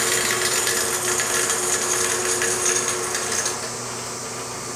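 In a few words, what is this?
power tool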